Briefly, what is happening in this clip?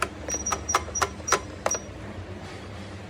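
Rotary control knob on an electric steamer pot being turned to set the cooking time.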